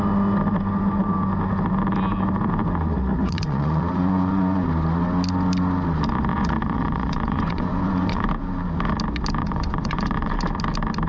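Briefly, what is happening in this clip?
Jet boat engine running steadily under way.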